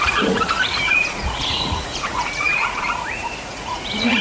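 Birds calling in the bush: many short whistled notes, several rising in pitch, with a brief low grunt about half a second in and again near the end.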